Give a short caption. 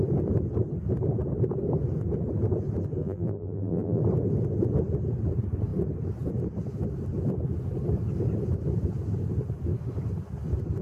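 Wind buffeting the microphone.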